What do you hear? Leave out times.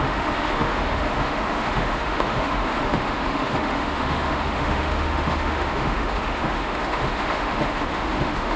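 Rain falling on a moving car, heard from inside the cabin as a steady hiss, over the low hum of the car driving on the wet road.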